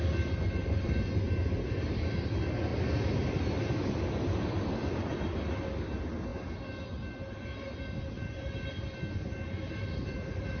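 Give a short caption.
Mixed freight train of tank cars, covered hoppers and flatcars rolling steadily past, a continuous rumble with the wheels clicking over the rail joints.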